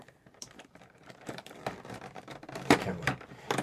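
Perforated cardboard advent calendar door being picked and torn open by hand: a run of irregular crackles and clicks, with the loudest snaps about three seconds in and near the end.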